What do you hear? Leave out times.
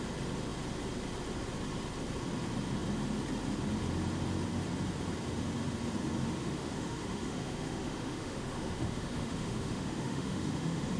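Nissan Diesel KC-UA460HSN one-step city bus with a Fuji Heavy Industries 7E body, running on its route, its diesel engine rumbling.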